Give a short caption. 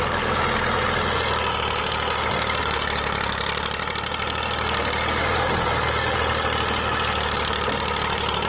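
IMT 542 tractor's three-cylinder diesel running hard while dragging a heavy oak log.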